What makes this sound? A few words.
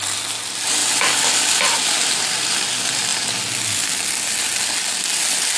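waffle iron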